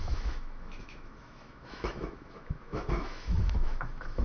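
Small cardboard box being cut open with a utility knife: scraping and rustling of the blade and cardboard, with a few short knocks as the box is handled in the second half.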